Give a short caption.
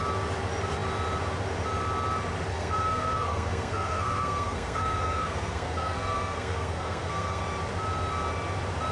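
A construction machine's reversing alarm beeping steadily, the beeps alternating between two pitches, over the constant low rumble of heavy diesel engines.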